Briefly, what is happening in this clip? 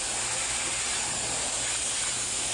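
Airbrush spraying paint: a steady, high hiss of air that swells and dips slightly.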